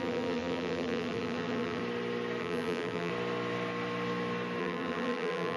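An engine running steadily, a constant low drone with a firm pitched hum.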